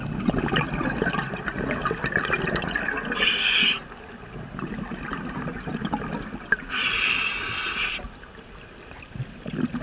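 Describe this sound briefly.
Scuba diver breathing through a regulator underwater.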